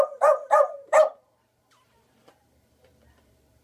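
Boglen Terrier, a small Beagle–Boston Terrier mix, barking: a quick run of about five high barks, ending about one and a half seconds in.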